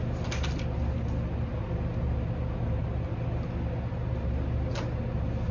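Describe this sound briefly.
Light scraping and clicking of a monitor lizard's claws on a wooden log, over a steady low hum.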